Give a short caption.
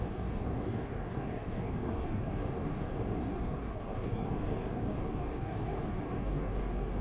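A car driving along, with steady engine and road noise heard from inside the cabin.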